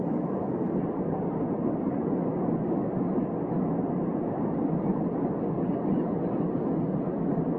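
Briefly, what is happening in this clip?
Steady cabin noise of an Airbus A320neo in flight: an even rush of engine and airflow noise heard inside the passenger cabin.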